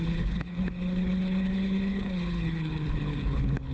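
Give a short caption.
Onboard sound of a Yamaha KT100 two-stroke kart engine at race pace. Its pitch climbs steadily along each straight and drops sharply when it comes off the throttle for a corner, several times over.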